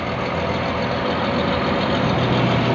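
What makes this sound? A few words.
diesel engine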